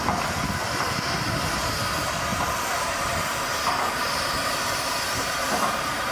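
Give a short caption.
4-8-2 steam locomotive moving slowly through a yard: a steady hiss of steam over the running of its wheels on the rails, with clicks at the rail joints.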